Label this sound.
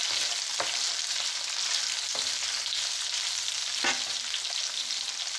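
frying onions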